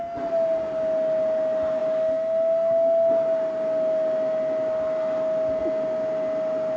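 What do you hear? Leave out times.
Vacuum cleaner running with its hose nozzle drawn through a cat's fur: a loud, steady whine with airy suction hiss, wavering slightly in pitch and dipping briefly in loudness a few times.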